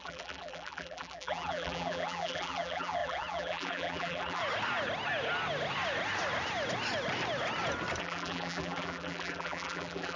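Police car sirens on the fast yelp setting, a rising-and-falling wail about three times a second, with a second, higher siren sounding over it. It swells about one and a half seconds in and fades near the end.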